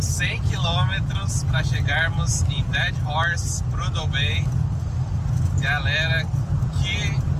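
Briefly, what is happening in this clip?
Steady low rumble of a motorhome's tyres and engine heard inside the cab while driving on a gravel road, with voices talking over it.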